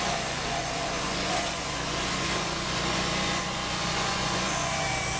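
Small John Deere garden tractor's engine running steadily while it works a front-end loader, with a faint thin whine above the engine note.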